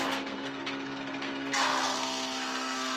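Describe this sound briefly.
Sawmill band saw running with a steady, many-toned hum that sags briefly in pitch a few times as it takes load, with short, harsh bursts of cutting noise as planks are fed through the blade.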